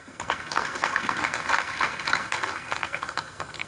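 An audience applauding: many hands clapping. The clapping swells in the middle and dies away near the end, as the speech resumes.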